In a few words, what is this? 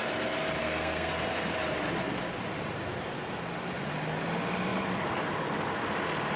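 train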